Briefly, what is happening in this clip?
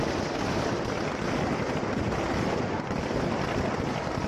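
Firecrackers inside a burning Dussehra Ravana effigy going off in a dense, unbroken crackle of rapid pops.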